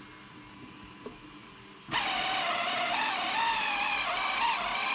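Brushless electric motor of a 3D-printed RC outboard spinning up suddenly about two seconds in, then running with a high whine whose pitch wavers up and down with the throttle. Two of its leads have been swapped, which reverses the motor's direction.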